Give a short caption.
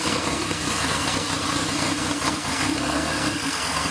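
Turbocharged Honda K-series engine in a Toyota MR2 running steadily at idle during its first start-up after the engine swap.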